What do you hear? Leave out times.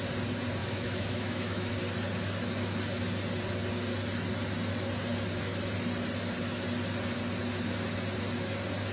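Steady low hum with an even hiss, like a fan or appliance running, with no distinct events.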